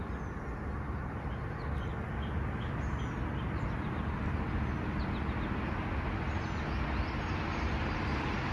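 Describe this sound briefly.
Distant rumble of an approaching freight train's diesel locomotives, growing slowly louder, with birds chirping now and then.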